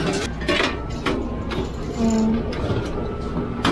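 A ticket vending machine clicking several times and giving a short low beep about two seconds in as it takes and refuses a 5-ringgit banknote, over station background noise. The sharpest click comes near the end.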